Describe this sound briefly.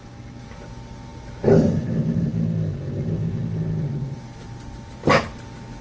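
Blue-nose pit bull growling low and barking.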